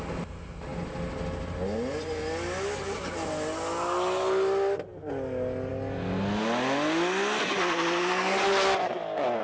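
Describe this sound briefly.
Supercharged BMW E46 M3's S54 straight-six with a titanium exhaust and headers, accelerating hard. Its revs climb in several long pulls and fall back between them.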